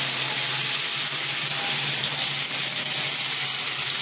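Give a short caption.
Boneless chicken pieces frying in oil in a nonstick pan over a low flame, a steady sizzling hiss.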